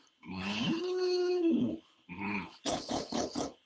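A man's voice imitating a dog: one long drawn-out call that rises, holds and falls, followed by a few short vocal sounds.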